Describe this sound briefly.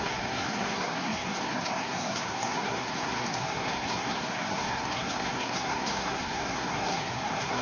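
Aquarium filter running: a steady, unbroken rush of circulating water in the fish tank.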